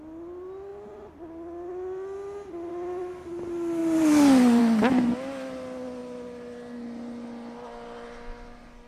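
A 2020 Suzuki GSX-S750's inline-four with a Yoshimura AT2 slip-on exhaust accelerates hard through two gear changes. It passes close by about 4 to 5 seconds in, loudest there, with a sharp drop in pitch. It then holds a steady note as it pulls away.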